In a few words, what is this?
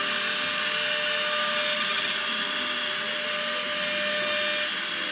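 power tool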